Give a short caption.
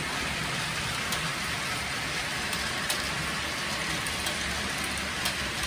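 H0-scale model freight cars rolling steadily along the track, a continuous wheel-on-rail rumble and hiss with occasional faint clicks.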